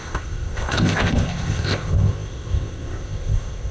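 Front door being unlocked and opened: a quick cluster of metallic lock and latch clicks about a second in, another click near two seconds, then a low thud as the door swings open.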